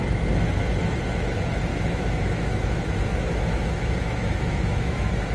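Steady low rumble of a car idling at a standstill, heard from inside the cabin.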